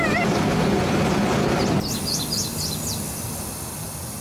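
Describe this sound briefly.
A puppy yapping, about nine short barks.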